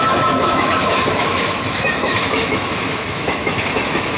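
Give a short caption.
Indian Railways passenger coaches rushing past close by, their wheels clattering over the rail joints.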